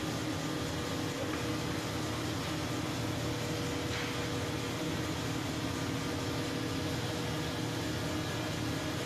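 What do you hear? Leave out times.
Fish-processing plant machinery running steadily.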